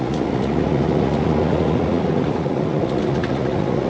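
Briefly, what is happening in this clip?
Inside the cab of a Volvo FH16 660 truck on the move: the big straight-six diesel running over steady road noise, its note drifting up and down.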